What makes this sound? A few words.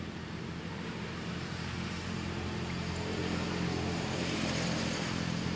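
engine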